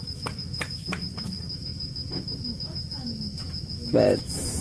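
An insect chirring in a steady, high, evenly pulsing trill, with a few faint clicks and a brief vocal sound about four seconds in.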